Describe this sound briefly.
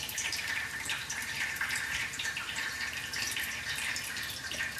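A thin stream of water from a straw trickling and splashing steadily into shallow water in a metal baking tray, pushed out of a plastic bottle by the air from a balloon fitted over its neck.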